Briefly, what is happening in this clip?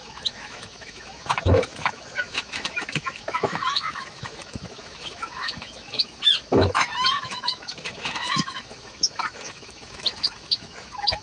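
Spoon scraping passion fruit pulp into a blender jar: irregular clicks and scrapes.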